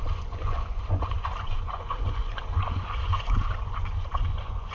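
Shallow sea water lapping and gurgling around rocks at the shoreline, with many small irregular splashes and crackles over a steady low rumble of wind on the microphone.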